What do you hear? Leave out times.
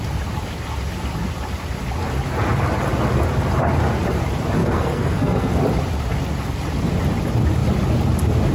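Steady rain falling with low rolling thunder.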